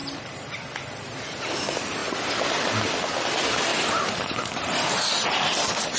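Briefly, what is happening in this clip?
Crows cawing in open countryside.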